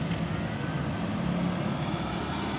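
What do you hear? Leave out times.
Diesel engine of a Mercedes-Benz-chassis coach running with a steady low hum as the bus moves off slowly.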